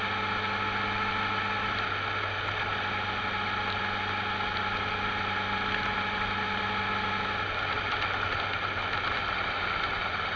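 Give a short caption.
Motorcycle engine running at road speed with wind and road noise, mostly steady, with small changes in pitch now and then.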